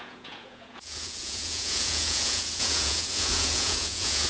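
Sandblaster blasting abrasive media: a loud, steady hiss with a low rumble underneath, starting about a second in.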